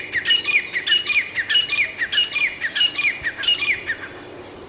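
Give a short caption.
Grey francolin calling.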